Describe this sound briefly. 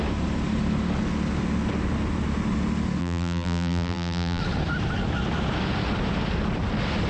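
Go-kart engine running hard on track, heard from onboard, its note rising and falling with the throttle under a steady rush of noise.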